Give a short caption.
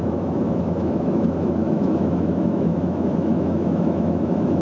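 Turboprop airliner engine and propeller heard from inside the cabin: a loud, steady drone with a hum of several low tones as the plane taxis.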